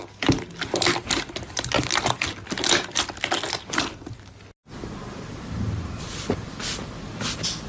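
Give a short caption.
Hands squishing, stretching and kneading slime, making rapid sticky clicks, pops and crackles.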